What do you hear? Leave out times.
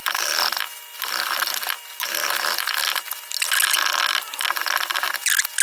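Cloth rag rubbing wood dye into a wooden radio cabinet.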